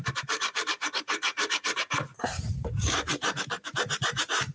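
Abrasive paper wrapped round a wooden offcut block rubbed over the edge of an oak board in quick back-and-forth strokes, rounding off its hard edges and corner.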